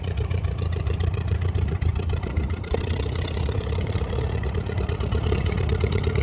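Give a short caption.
Allis-Chalmers WD tractor's four-cylinder engine running steadily as the tractor drives along in gear, gradually growing louder. The carburettor is in need of major work.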